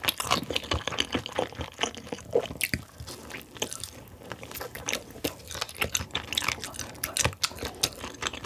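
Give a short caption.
Close-miked chewing and biting of a roasted chicken wing coated in spicy Buldak sauce: a continuous run of irregular short crunches and clicks.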